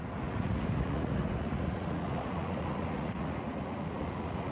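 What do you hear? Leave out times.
Steady road traffic noise with wind on the microphone.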